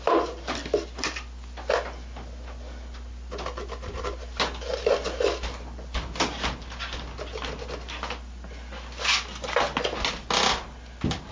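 Scattered light clicks, taps and scrapes of a steel tape measure being pulled out and laid against pallet-wood boards, with a pencil scratching a mark on the wood.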